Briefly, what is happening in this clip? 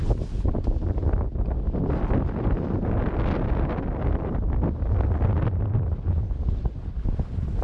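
Wind buffeting a moving action camera's microphone, with the steady hiss and scrape of a snowboard sliding and carving over groomed snow.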